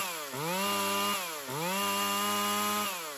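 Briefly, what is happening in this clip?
Shindaiwa 1039S 40 cc two-stroke chainsaw engine being run on test.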